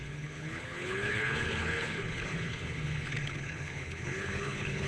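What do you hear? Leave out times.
Snowmobile engine running steadily under the rider, heard on board.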